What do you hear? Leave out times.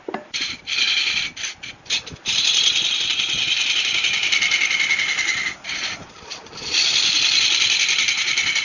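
A turning tool cutting wood on a spinning lathe: a high scraping hiss with whistling tones that slowly fall in pitch.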